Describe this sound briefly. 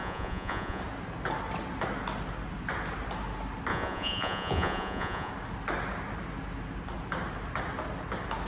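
Table tennis rally of push strokes.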